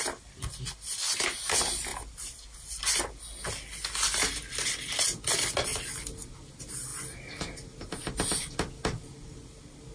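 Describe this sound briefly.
Paper sticker-book pages being flipped and sticker sheets handled: a run of crisp rustles and flicks.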